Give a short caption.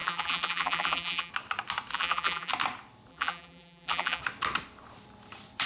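Typing on a full-size Keychron mechanical keyboard.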